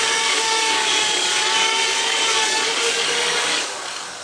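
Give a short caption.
Electric drill spinning an abrasive disc against the old filler coating of a fibreglass boat hull, running steadily with a high whine.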